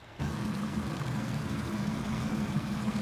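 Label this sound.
machine hum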